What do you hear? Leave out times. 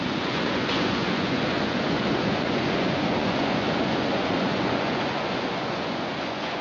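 Ocean surf and moving seawater.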